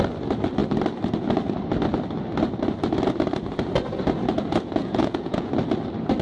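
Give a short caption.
Aerial fireworks shells bursting: a dense, continuous crackle of many small pops, with louder bangs scattered among them.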